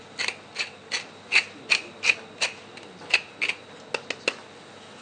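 Tall wooden pepper mill twisted by hand to grind pepper over meat: a rasping crunch at each twist, about two or three a second for nearly four seconds, then a few lighter clicks.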